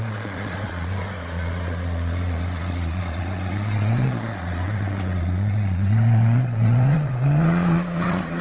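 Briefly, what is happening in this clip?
Nissan Patrol 4x4's engine under load on a steep climb, its revs rising and falling in repeated throttle blips.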